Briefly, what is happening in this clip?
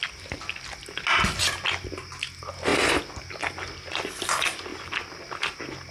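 Close-miked eating sounds of a rice-and-dal meal: chewing and wet mouth clicks and smacks.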